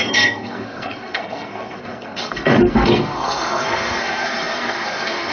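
Kitchen dishes and pots clinking and knocking at the sink, with a few sharp clinks near the start and a couple of heavier knocks about two and a half seconds in. Then a tap starts running into the sink, a steady rush of water.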